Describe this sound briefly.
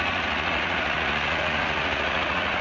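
Six-cylinder gasoline engine of a 1963 Farmall 706 loader tractor running steadily as the tractor drives and turns.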